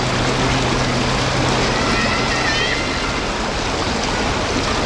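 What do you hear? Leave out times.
Steady rush of fast-flowing water in a stream swollen high after heavy rain.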